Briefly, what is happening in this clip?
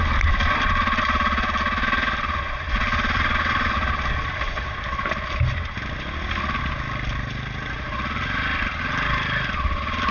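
Dirt bike engine running on a rocky singletrack trail, the throttle opening and closing, heard from the rider's helmet camera.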